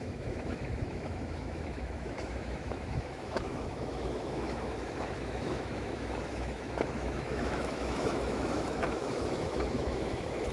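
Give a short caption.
Wind buffeting the microphone over a steady rush of sea waves washing against rocks.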